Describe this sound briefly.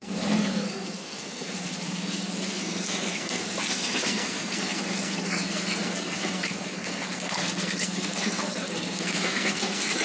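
Maruti Suzuki Alto 800's small three-cylinder petrol engine running steadily at low speed, with the tyres churning and slopping through wet, sloppy mud.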